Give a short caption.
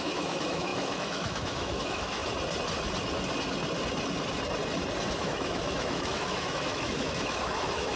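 Rail bike's steel wheels rolling along old railway track: a steady rolling noise.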